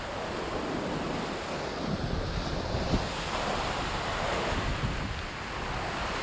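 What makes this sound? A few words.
ocean waves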